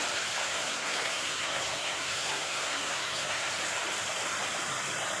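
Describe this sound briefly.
A stream of water falling from a pipe into a fish tank, a steady splashing rush.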